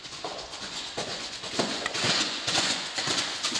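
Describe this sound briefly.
Hoofbeats of a loose horse running on the sand footing of a covered arena, an irregular series of dull thuds with the scuff of hooves in the sand.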